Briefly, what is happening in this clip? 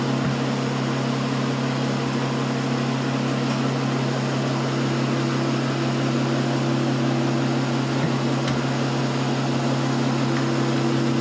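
A steady, unchanging low machine hum, like a motor or household appliance running, with a few faint clicks.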